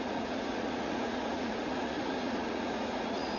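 Steady background hiss with no distinct events: room tone or recording noise.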